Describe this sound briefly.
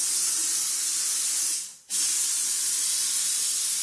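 Sauber Brilliance steam cleaner jetting steam with a hiss that starts and stops: a run of short quick bursts.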